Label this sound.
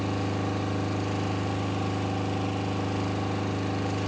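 engine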